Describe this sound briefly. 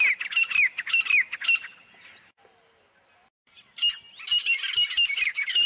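Grey francolin calling.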